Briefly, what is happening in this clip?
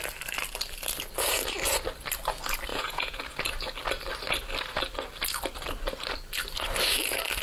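Close-miked eating sounds: biting into and chewing sauce-glazed braised beef on the bone, a dense, continuous run of wet clicks and bites.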